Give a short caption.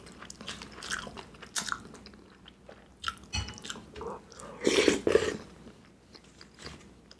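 Close-miked chewing of steamed clams in butter sauce: faint, wet mouth sounds and small clicks.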